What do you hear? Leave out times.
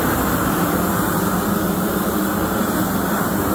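Hose-fed propane wand torch burning steadily: a loud, even rush of flame as it scorches plywood.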